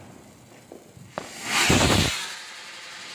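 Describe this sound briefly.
Diwali firework going off.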